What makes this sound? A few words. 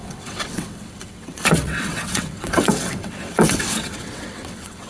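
hand work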